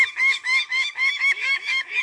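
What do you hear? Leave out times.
Peregrine falcon calling.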